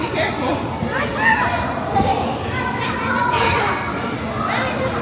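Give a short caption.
Children playing in a large indoor hall: several young voices calling out and squealing over a steady background din of play and chatter.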